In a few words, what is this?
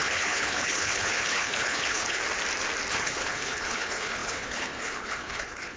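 applause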